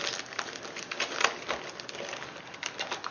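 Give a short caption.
Plastic wrappers and packets crinkling as small wrapped items are handled and stuffed into a fabric pouch, in short, irregular crackles.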